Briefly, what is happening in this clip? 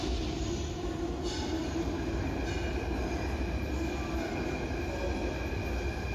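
Athens metro train approaching through the tunnel and running into the station, with a low rumble throughout.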